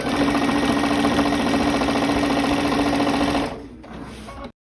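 Home sewing machine with a walking foot running steadily at speed, stitching through the layers of a quilt, then stopping about three and a half seconds in. Near the end the sound cuts off abruptly to silence.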